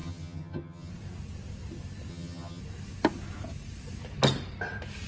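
Small handling clicks from tweezers and hands at a coverlock sewing machine, with one louder knock about four and a half seconds in, over a steady low hum.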